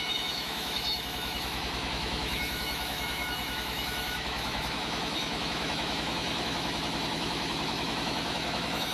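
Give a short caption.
Large 36-inch sawmill band saw running with a steady mechanical drone as it rips mindi wood into boards.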